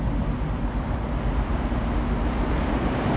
縱貫公路, 獅子頭 Fangshan Township - On the coast
On the coast, Sound of the waves, Traffic sound, Early morning at the seaside
Zoom H2n MS+XY